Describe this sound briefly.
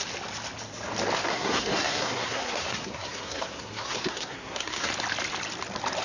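Creek water running and splashing.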